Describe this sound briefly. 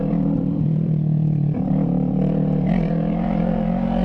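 Yamaha MT-03 parallel-twin engine through a straight pipe with no silencer, pitch rising and falling over and over as the rider accelerates and eases off through the gears, with short sharp pops now and then.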